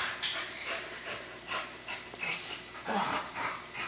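Two dogs play-wrestling, a rapid string of short dog noises and scuffles, with a louder burst a little past halfway.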